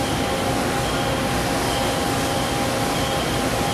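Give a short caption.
Steady machine hum from a large vertical CNC rotary table being run from its pendant control, with two steady whine tones and a fainter high whine that comes and goes, over factory background noise.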